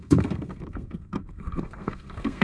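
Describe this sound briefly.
Irregular knocks, taps and thumps on a plastic kayak as a freshly caught fish is handled and unhooked.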